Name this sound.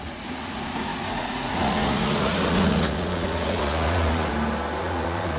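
engine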